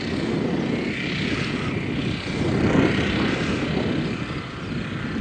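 Wind buffeting the camera microphone: a low, gusty rumble that swells and fades, with a sharp click near the end.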